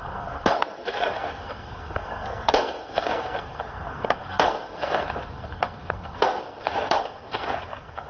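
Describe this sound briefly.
Consumer firework cake, the 'Executioner' 9-shot cake that shoots flaming balls, firing its shots in sequence.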